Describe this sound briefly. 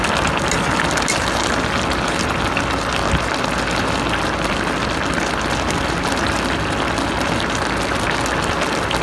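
Chicken adobo sauce boiling steadily in an uncovered stainless-steel pot, reducing down to a thick, honey-like glaze. A few sharp clicks sound now and then.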